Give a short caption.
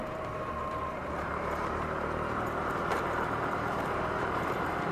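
Yamaha Fino scooter's single-cylinder four-stroke engine running steadily under way, with road noise.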